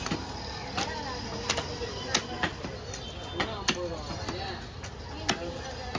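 Knife and cleaver strokes on a wooden log chopping block while an orange snapper is scaled and cut: repeated sharp knocks, roughly two a second and unevenly spaced. Voices carry in the background.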